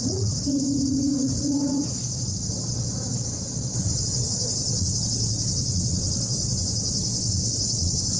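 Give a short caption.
Steady, high-pitched chorus of insects.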